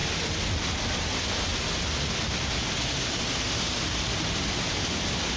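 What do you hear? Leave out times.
Waterfall rushing: a loud, steady hiss of falling water heard up close, from the trail behind the curtain of the falls.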